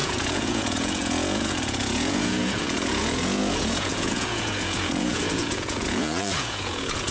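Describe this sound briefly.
Off-road dirt bike engine, heard close up from the rider's own bike, revving up and down again and again on the throttle as it picks its way over roots and mud.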